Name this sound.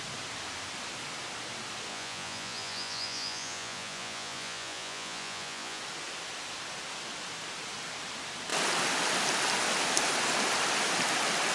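stream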